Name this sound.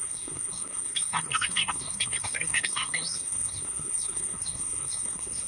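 songbird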